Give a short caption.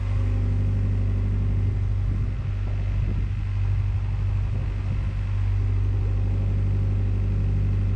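A narrowboat's diesel engine running steadily at cruising speed, a constant low rumble with no change in pitch.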